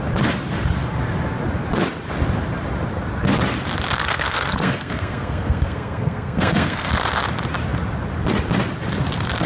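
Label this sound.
fireworks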